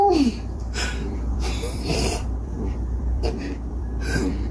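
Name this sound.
cat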